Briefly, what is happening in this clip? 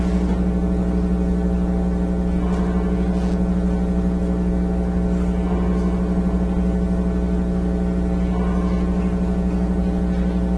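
Steady electrical mains hum and buzz with a stack of overtones, unchanging throughout.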